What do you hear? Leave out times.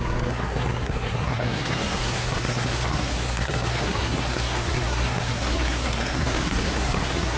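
Surface noise of an old film soundtrack: a steady hiss with faint crackles over a low hum.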